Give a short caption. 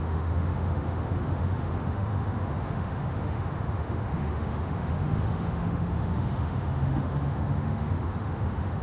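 Canada geese grazing, pulling and tearing at short grass with soft crunching, over a steady low outdoor rumble and scattered faint high ticks.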